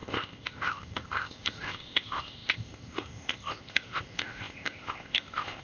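A person chewing a mouthful of raw, dry instant noodles, with many sharp, crisp crunches one after another. A short falling squeak comes right at the start.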